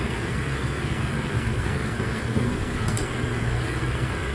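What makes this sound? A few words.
computer mouse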